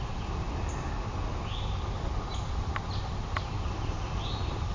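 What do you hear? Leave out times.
Outdoor woodland ambience: a steady low rumble of wind on the microphone, with a handful of short, high bird chirps and a few sharp clicks scattered through it.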